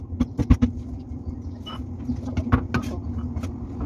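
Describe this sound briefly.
Cleaver chopping long beans on a wooden cutting board.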